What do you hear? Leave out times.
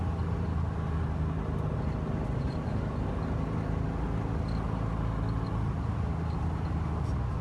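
Car engine running while the car drives along, over steady road noise.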